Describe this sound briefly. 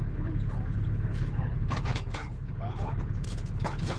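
An idling tow truck engine hums steadily under a run of sharp metal clanks and knocks as the wheel-lift is fitted under a car's front end for towing.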